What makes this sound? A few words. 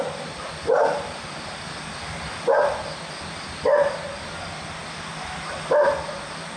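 dog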